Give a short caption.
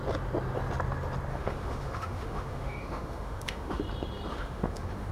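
Close-miked chewing of a mouthful of rice and dal eaten by hand, with many small wet mouth clicks and the squish of fingers mixing food in a steel plate, over a steady low hum.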